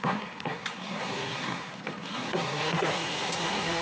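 A few light clicks and crackles, then from about halfway a small motor starts humming at a steady pitch and keeps running.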